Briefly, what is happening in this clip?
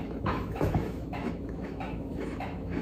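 Biting into and chewing a thick ginger shortbread cookie.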